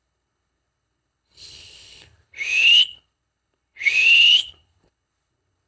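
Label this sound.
whistle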